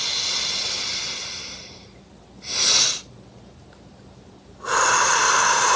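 A woman's deep breath in through the nose, a short extra sniff of air about three seconds in to top up her full lungs, then a long breath out through pursed lips starting about five seconds in.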